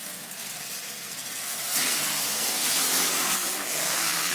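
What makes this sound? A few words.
dirt bike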